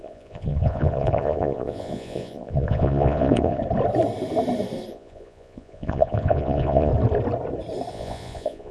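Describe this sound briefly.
Scuba diver breathing through a regulator underwater, heard through the head-mounted camera: a short high hiss of each inhale.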